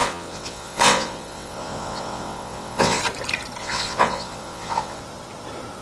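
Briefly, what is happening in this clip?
Spoon stirring soup in a stainless steel stockpot, knocking and scraping against the inside of the pot with about eight irregular clinks.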